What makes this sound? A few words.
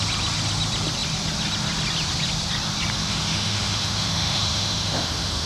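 horse hooves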